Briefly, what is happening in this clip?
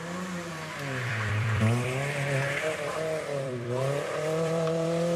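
A rally car's engine revving hard through a hairpin. The engine pitch drops and rises several times.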